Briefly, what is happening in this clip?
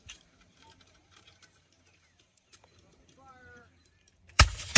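Flintlock muskets firing.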